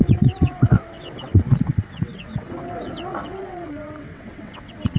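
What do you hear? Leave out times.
Chickens clucking.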